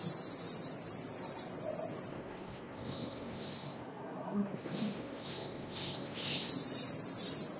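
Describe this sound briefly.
Cloth duster wiping chalk off a blackboard.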